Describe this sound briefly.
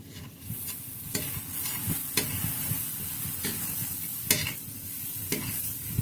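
Metal spatula stirring and scraping a foamy sunflower-lecithin mixture frying in a stainless steel pan.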